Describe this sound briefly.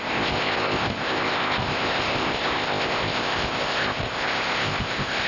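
Wind buffeting the microphone of a speeding performance powerboat, over water rushing and spraying off the hull: a loud, steady rushing noise that flickers irregularly.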